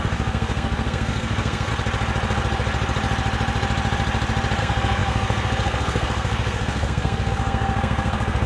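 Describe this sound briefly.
Harbor Freight band sawmill's Predator gasoline engine idling steadily, its pitch and loudness unchanging, with the saw head not in a cut.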